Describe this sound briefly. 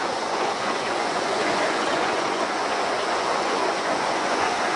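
Coal-fired ride-on miniature live steam train running along its track: a steady rolling clatter of wheels on rails.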